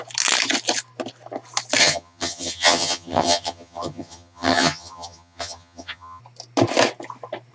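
Clear plastic shrink wrap crinkling and tearing as it is peeled off a small cardboard box, in irregular crackling bursts.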